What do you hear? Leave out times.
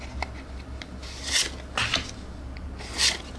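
Pokémon trading cards flipped through one at a time.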